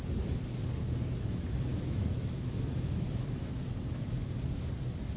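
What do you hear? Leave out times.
Steady, loud, deep rumbling noise with no clear pitch, with a faint high whine and a few faint clicks over it.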